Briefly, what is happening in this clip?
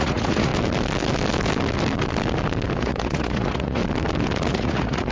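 Magni M16 gyroplane in flight: steady engine and propeller noise mixed with heavy wind rush on the open-cockpit microphone.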